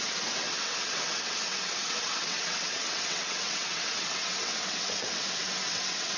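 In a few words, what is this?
hiss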